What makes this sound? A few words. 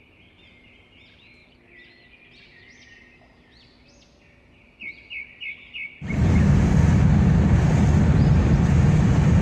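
birds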